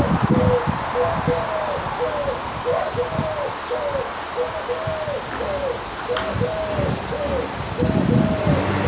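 An animal calling: a quick, even series of short hooting notes, each rising and falling in pitch, about two or three a second.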